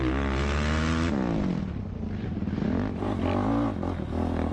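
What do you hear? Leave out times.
Yamaha YFZ450R sport quad's single-cylinder four-stroke engine, fitted with an aftermarket Rossier full exhaust, ridden on a trail. The engine revs up and down with the throttle, its pitch rising and falling several times.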